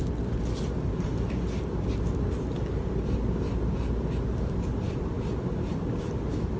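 Flat paintbrush bristles scraping over a painted wooden letter in short, irregular strokes, a run of faint scratches over a steady low room hum.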